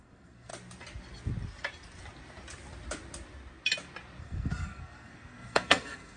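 A Silverstar OiC grill pan and its domed metal lid clinking and knocking as they are handled and the pan is set on a gas camping stove: a dozen or so sharp metallic clinks with two low thumps, the loudest clink near the end.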